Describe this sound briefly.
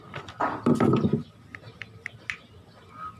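Small metal clicks and taps as the rotor and bail arm of a Fugu Tora 4000 spinning reel are handled and fitted back together.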